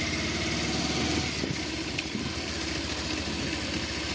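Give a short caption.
Bajaj Pulsar 150's single-cylinder air-cooled engine running as the motorcycle is ridden slowly over a rough dirt track.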